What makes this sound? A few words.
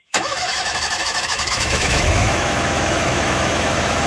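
generator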